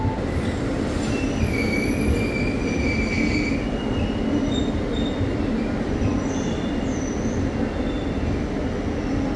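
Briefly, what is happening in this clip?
Passenger train coaches rolling with a steady rumble and hum, while the wheels squeal against the rails.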